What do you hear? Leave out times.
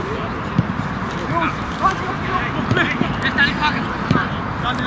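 Short shouts and calls from football players across an open pitch, over steady outdoor background noise, with a few sharp knocks of the ball being kicked.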